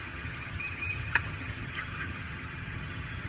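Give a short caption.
Lake water lapping and sloshing around a golden retriever wading in it, with a few sudden small splashes as it moves, over a steady low rumble.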